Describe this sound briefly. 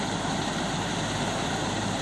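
Bhusa (straw-chopping) combine machine running loudly and steadily, a low engine hum under an even mechanical rush that does not let up.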